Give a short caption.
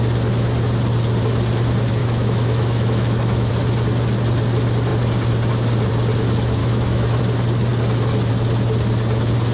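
Heavy diesel farm machinery engine running at a steady, unchanging speed, a constant low drone with a strong hum.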